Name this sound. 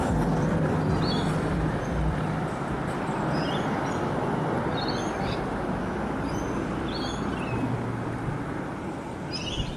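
bird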